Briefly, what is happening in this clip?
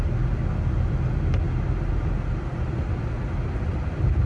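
Car engine and road noise heard from inside the cabin while driving.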